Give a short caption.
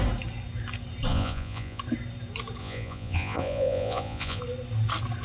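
Hands handling craft materials on a cutting mat.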